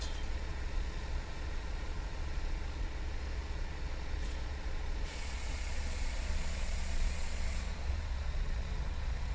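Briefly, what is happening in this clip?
Heavy engine idling steadily at the waterside.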